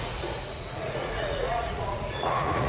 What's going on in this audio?
Soundscapes > Indoors
AMBSprt-Samsung Galaxy Smartphone, CU Bowling Alley, Ball Drops, Pins Crash, Walla Nicholas Judy TDC
A bowling alley ambience - bowling ball drops, pins crash and walla.